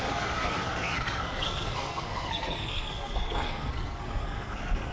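Electric RC trucks driving across a grassy field, their brushless motors whining in short pitches that rise and fall, over a steady rumble of wind on the microphone.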